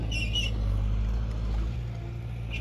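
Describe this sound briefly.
Heavy earthmoving machinery's diesel engine running steadily, with a few brief high squeaks over it.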